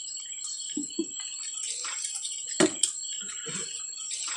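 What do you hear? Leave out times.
Small smacking and clicking sounds of eating rice and chicken curry by hand: fingers working the rice on the plate and chewing.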